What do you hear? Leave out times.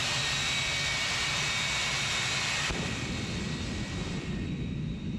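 Jet engine of a jet-powered Chevy pickup truck running at full noise with a steady turbine whine.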